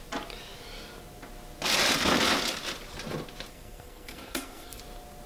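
Rustling and handling of food packages while rummaging through a kitchen cupboard: a loud rustle lasting about a second, one and a half seconds in, and a single sharp knock later, over a faint steady hum.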